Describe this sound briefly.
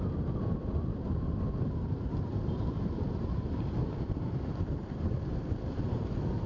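Steady wind rushing over the microphone over the low, even rumble of a motorbike being ridden along the road.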